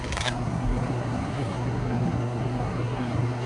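Brief rustling and clicks close to the microphone in the first half second as a person moves right past it, then a steady low hum of room noise.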